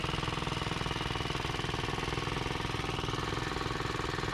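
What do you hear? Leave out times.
A Massey Ferguson garden tractor's engine running steadily under load as it pulls a moldboard plow through sod.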